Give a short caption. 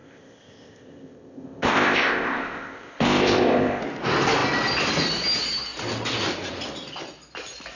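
Handgun shots fired in a confined hallway.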